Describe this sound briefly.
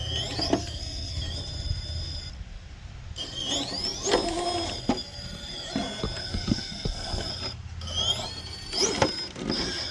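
RC rock crawler's brushless motor and Stealth X transmission whining in short bursts, the pitch gliding up each time throttle is applied, while the tyres and chassis knock and scrape on the rocks.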